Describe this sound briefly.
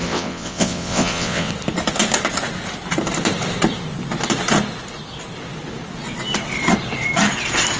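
Irregular handling noise.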